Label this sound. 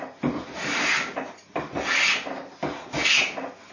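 hand plane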